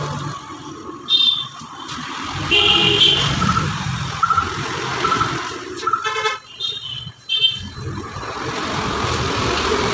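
Street traffic passing, with several short vehicle horn toots sounding over it, the loudest about three seconds in and again between six and eight seconds.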